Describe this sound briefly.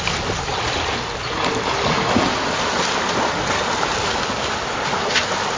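Wind rushing over the microphone outdoors, an uneven noise with low rumbling gusts and a few faint clicks.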